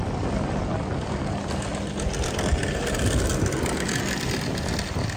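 Wind buffeting the microphone while riding a bicycle, a steady low rumble mixed with tyre noise on the paving stones. A faint crackle rises in the middle.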